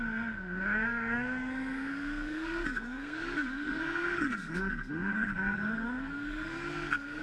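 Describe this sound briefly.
Turbocharged Yamaha Apex snowmobile's four-stroke four-cylinder engine revving up and down again and again under load in deep powder.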